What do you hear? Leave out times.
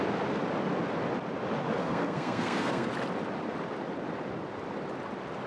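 Strong wind and wind-driven waves churning on choppy water: a steady rushing noise that swells and eases.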